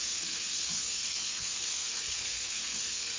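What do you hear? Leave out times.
Tilapia fillets sizzling on a round electric indoor grill.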